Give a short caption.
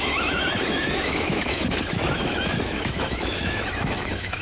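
Radio-controlled monster truck's motor whining as it drives through snow, its pitch gliding up and down with the throttle, with tyres churning the snow.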